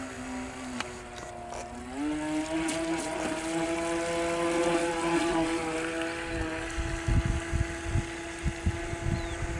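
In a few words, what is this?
RC boat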